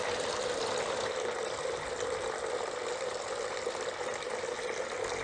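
Water splashing steadily from bowl to bowl down a Cascading Rocks tiered tabletop fountain. A low steady hum comes in near the end.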